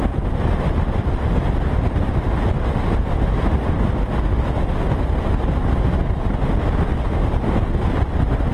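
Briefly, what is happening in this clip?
Steady rumble of a car driving at road speed, with wind, tyre and engine noise blended together and the deepest rumble the loudest, picked up by a camera mounted on the car.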